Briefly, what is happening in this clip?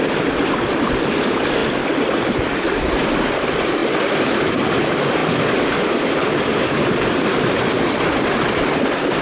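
Shallow river rushing steadily over a stony bed, an even wash of water noise.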